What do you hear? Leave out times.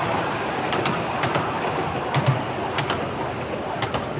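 Miniature railway coaches on 10¼-inch-gauge track rolling past, wheels clicking over the rail joints. The sound fades steadily as the train moves away.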